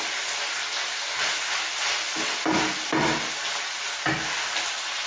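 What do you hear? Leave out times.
Greens frying with a steady sizzle in a stainless steel pot, stirred with a wooden spoon that knocks and scrapes against the pot again and again.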